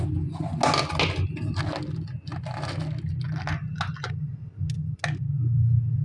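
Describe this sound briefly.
Hands crumbling crushed Marie biscuit over a dessert and picking white chocolate chips from a plastic tub.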